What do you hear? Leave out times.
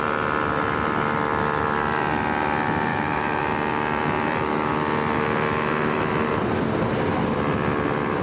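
Several single-cylinder sport motorcycles run hard at high speed side by side: a Yamaha R15 V3 in fifth gear alongside a KTM RC 200 and a TVS Apache RR 310, both with really loud Akrapovic aftermarket exhausts. Steady engine drone whose pitch shifts a few times as the throttles change, over wind rush.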